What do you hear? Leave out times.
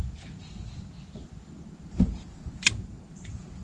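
Scattered sharp plastic clicks and scrapes as a small flathead screwdriver pries the clips off the plastic top cover of a Duramax ECU wiring connector.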